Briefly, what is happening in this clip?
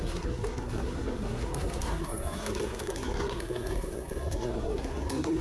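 Langfeite L8S electric scooter riding fast over a bumpy dirt trail: a steady rumble of tyres and wind on the microphone, with scattered knocks as it rides over bumps.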